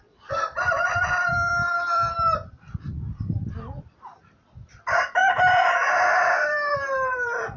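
Rooster crowing twice, each crow about two seconds long, the second dropping in pitch as it ends.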